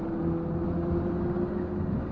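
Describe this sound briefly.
2019 VW Golf R's Stage 2-tuned turbocharged 2.0-litre four-cylinder engine pulling under load, its note climbing slowly in pitch.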